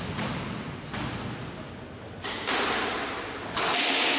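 Squash rally: the ball is struck by rackets and thuds off the court walls in a few sharp hits spaced about a second apart. A louder rush of noise runs underneath from about halfway through.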